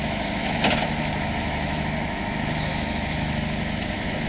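Fire engine's motor running steadily in a low drone, with a sharp knock about a second in.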